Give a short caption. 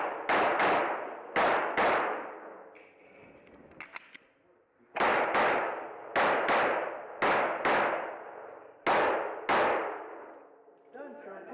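A shot timer gives a short start beep.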